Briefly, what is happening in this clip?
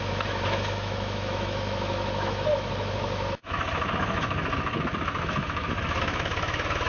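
Diesel engines working hard.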